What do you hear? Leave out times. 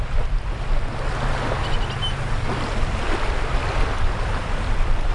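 Shallow waves washing up and draining back over wet sand at the water's edge.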